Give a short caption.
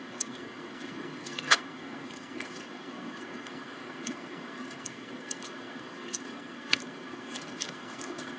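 Scattered small clicks and taps from hand-soldering pin sockets onto a circuit board: the iron tip and board being handled, over a faint steady hum.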